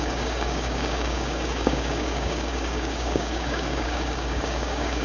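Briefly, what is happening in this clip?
Thick spiced berbere sauce simmering in a nonstick frying pan, a steady soft sizzle and bubbling.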